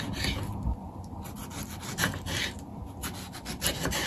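Knife slicing through a tomato on a wooden cutting board: the blade saws and scrapes through the skin and flesh, with a few light taps as it meets the board.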